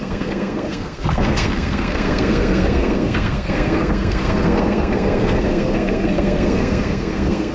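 Mountain bike descending a dirt trail: wind buffeting the action camera's microphone over the rumble of knobby tyres rolling on packed dirt, a steady noise with a brief lull about a second in.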